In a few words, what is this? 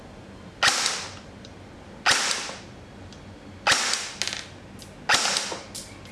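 airsoft gun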